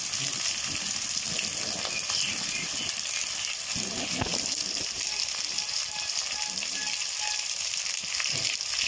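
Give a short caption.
Country chicken masala frying in oil in an iron kadai: a steady sizzle with fine crackling, and a few sharp pops.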